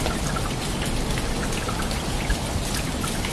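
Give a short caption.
Steady rain falling on rainforest foliage, with many close drops striking leaves one by one over the even hiss of the downpour.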